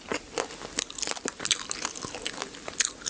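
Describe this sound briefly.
Close-miked eating of marinated raw crab: rapid, irregular crunching and wet chewing as the crab shell and meat are bitten and chewed.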